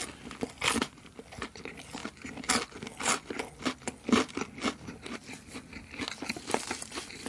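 Close-miked chewing of crispy seasoned fried chicken: many irregular crunches as the batter breaks between the teeth.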